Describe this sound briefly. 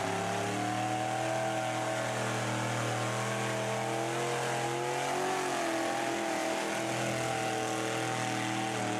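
Lifted mud truck on tractor tires running wide open at steady high revs as its tires churn through a deep mud pit.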